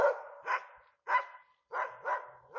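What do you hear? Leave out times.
Dogs barking at a bear cub up a tree.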